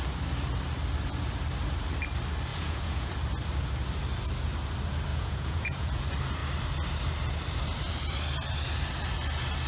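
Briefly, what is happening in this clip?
Steady high-pitched insect trilling over a low rumble of wind on the microphone.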